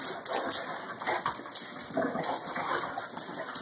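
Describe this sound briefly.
Two dogs play-wrestling on a couch: short, scattered whines and vocal noises, with scuffling and rustling on the blankets.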